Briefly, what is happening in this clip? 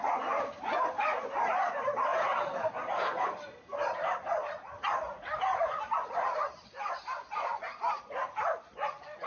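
A large pack of dogs barking and yipping excitedly, many at once.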